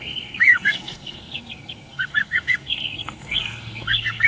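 A two-week-old gosling and chicks peeping: short, high cheeps, some single and some in quick runs of about four.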